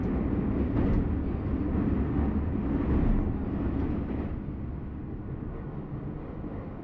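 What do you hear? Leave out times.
Running sound of a Tokyu 5050 series 4000-subseries train heard from inside the car: a continuous rumble of wheels on rail with steady motor tones.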